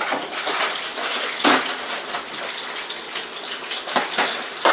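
Steady hiss of bacon frying in a pan, with one sharp knock about two seconds in and a few quick crinkles near the end as a plastic bag of peas is opened.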